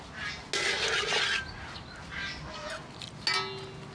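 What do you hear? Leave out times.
Domestic fowl calling: scattered short calls.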